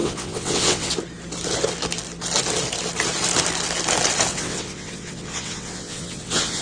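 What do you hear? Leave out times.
Plastic shopping bag and packaging crinkling and rustling on and off as store-bought items are handled and unpacked.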